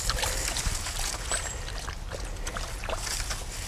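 Water sloshing and splashing from wading through a shallow, muddy creek, with scattered small clicks.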